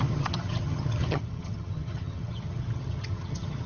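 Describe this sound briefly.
Footsteps on dry grass and pine needles: a few irregular crunching steps.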